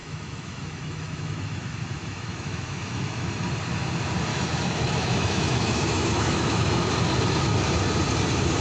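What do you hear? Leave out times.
Diesel multiple-unit passenger train running into the station.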